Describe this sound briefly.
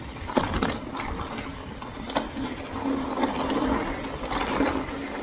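Mountain bike descending a rocky singletrack: tyres running over dirt and rock with frequent knocks and rattles from the bike, and the rear hub's ratchet clicking while coasting.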